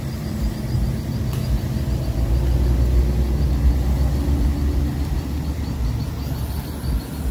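Outdoor ambience: a steady low rumble that grows a little louder midway, with a faint high-pitched chirp repeating several times a second.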